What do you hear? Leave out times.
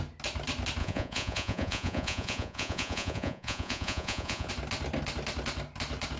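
Imperial Good Companion portable manual typewriter being typed on.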